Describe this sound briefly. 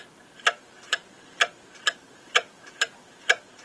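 Brass spring-driven movement of a Welch, Spring & Co. Patti clock running.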